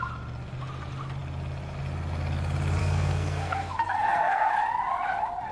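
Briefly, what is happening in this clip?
Muscle car engine running under throttle while its tyres squeal through a series of skids.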